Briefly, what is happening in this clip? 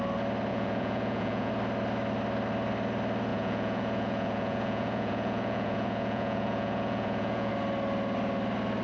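Pacific-Tek PV-350 truck-mounted vacuum excavator running steadily at a constant pitch, its hose sucking soil and slurry out of a cored hole in the pavement.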